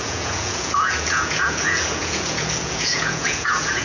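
Short bird calls in the background: a few chirps about a second in and again near three seconds, over a steady faint hiss.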